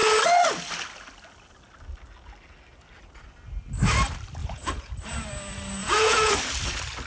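Radio-controlled model jetboat accelerating in short bursts: its motor gives a rising whine about half a second in and again near the end, with a splashy rush of water between and the shallow stream trickling in the quieter gaps.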